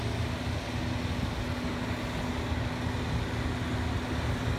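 Large farm tractor's engine running steadily as it tows a carry-scraper, heard from a distance as a steady rumble with a low hum.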